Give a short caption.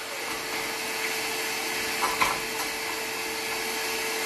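Wet/dry shop vacuum running steadily for dust collection.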